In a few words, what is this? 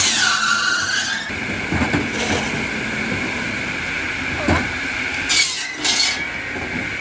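log saw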